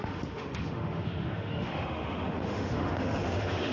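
Street ambience: a steady low rumble of motor traffic, broken by a few sharp clicks and knocks.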